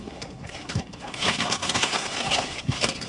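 Close eating noises from a burrito being handled and chewed: a crackly rustle of the wrapper with wet mouth sounds, lasting about a second and a half through the middle, with a few faint clicks around it.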